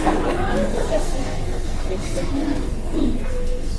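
Many young children's voices chattering and murmuring together, with no single clear speaker.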